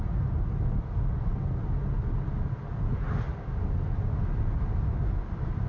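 Inside the cab of a 1966 Ford F100 pickup at highway cruise: its 302 V8 running steadily under a low, loud drone of engine, tyre and wind noise. A brief rushing hiss rises over it about three and a half seconds in.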